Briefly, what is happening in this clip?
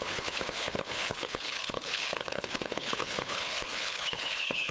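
Fireworks finale: a dense, continuous barrage of bangs and crackling, many shells going off at once.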